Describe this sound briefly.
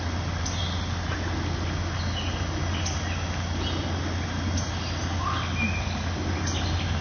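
Small birds chirping in the woods.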